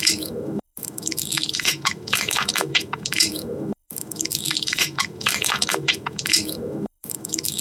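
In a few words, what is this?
hand washing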